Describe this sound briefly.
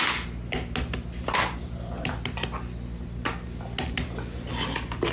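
Plastic and silicone fidget toys, such as a simple dimple, a pop-it and small balls, being handled and set down on a paper-covered table. They make irregular sharp clicks, taps and knocks over a low steady hum.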